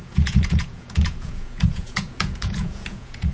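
Typing on a computer keyboard: an irregular run of key clicks, some struck harder with a low thud, entering a numeric value.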